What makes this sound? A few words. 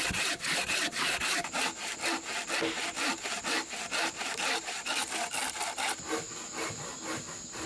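bow saw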